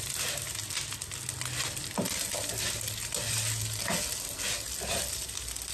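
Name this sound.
frying food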